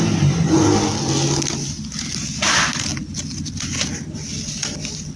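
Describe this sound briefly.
Handling noise from a phone held close while it moves over toys, paper and fabric: rustling.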